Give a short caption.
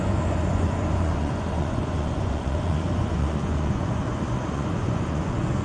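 Evektor light aircraft's piston engine and propeller droning steadily inside the cockpit, with wind noise.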